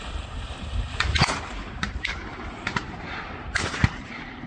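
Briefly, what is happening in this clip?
Several shotgun shots from duck hunters.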